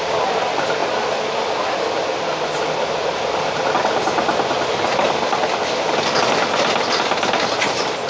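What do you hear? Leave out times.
Cabin noise inside a Volvo Olympian double-decker bus: the engine running under a steady rattle of the body panels and windows.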